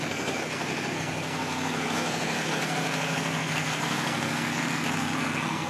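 Modified Jeep rock crawler's engine running steadily under load as the Jeep crawls up a steep rock ledge, easing off near the end.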